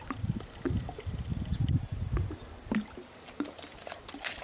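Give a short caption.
Water splashing and trickling as two dogs wade into shallow water and nose around in it.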